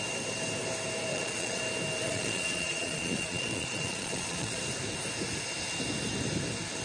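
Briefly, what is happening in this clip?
Bombardier CRJ900 regional jet's rear-mounted GE CF34 turbofans running at ground idle, a steady jet whine over a rushing noise.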